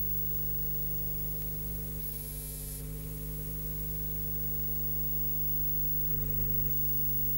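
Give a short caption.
Steady electrical hum with a layer of high hiss, unchanging throughout, on an otherwise silent soundtrack.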